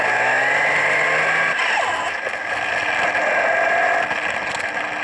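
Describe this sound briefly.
Onboard sound of a WLtoys 104001 1/10 electric RC buggy driving: its brushless motor whines up and down in pitch with the throttle over a steady high whine and a rushing noise of the tyres on the pavement.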